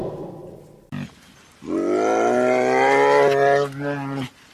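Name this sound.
animal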